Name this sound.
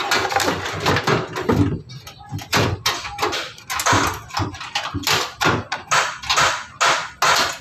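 PC case handling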